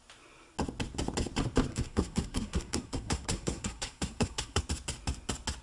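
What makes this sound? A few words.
paintbrush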